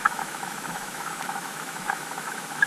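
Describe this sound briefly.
Underwater ambience picked up by a submerged GoPro: a steady, faint crackle of many small clicks and ticks, with a few louder single ticks.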